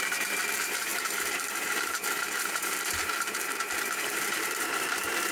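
Lords Xtra Hotel King 1400-watt mixer grinder running, grinding whole dry spices such as turmeric and cinnamon in its stainless-steel jar. A steady high motor whine with hard spice pieces rattling rapidly against the steel.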